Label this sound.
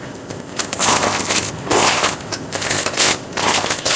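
aluminium foil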